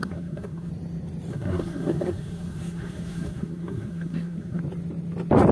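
A vehicle engine running with a steady low hum. About five and a half seconds in it cuts to a loud rush of wind on the microphone, with footsteps crunching on gravel.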